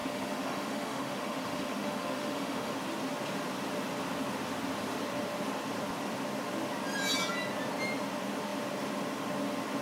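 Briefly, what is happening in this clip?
Laser engraving machine running: a steady, fan-like hum with several held tones.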